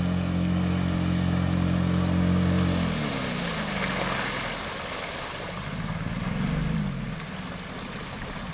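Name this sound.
outboard motor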